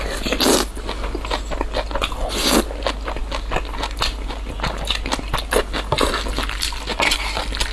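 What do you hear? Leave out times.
Close-miked eating sounds: chewing stir-fried glass noodles with egg.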